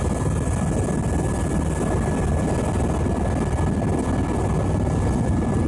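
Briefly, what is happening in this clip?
Helicopter in flight heard from inside the cabin: loud, steady rotor and engine noise with a thin, steady high whine over it.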